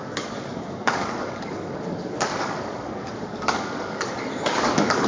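Badminton racket strikes on a shuttlecock in a rally: sharp smacks about every second and a bit, with a quick run of smaller taps near the end, over a steady background hiss.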